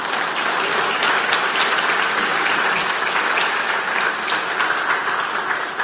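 A congregation applauding in welcome, a steady clatter of many hands that begins to thin out near the end.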